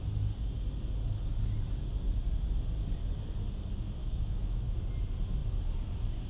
Blanca, Murcia, Spain - crickets and village sounds
crickets from the rocks nearby, village sounds and wind. recorded with olympus ls-14